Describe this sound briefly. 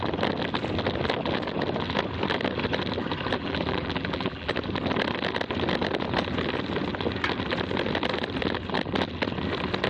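Mountain bike rolling down a rough gravel and dirt track, with a constant clatter of small clicks and knocks from the bike over the bumps and wind noise on the action camera's microphone.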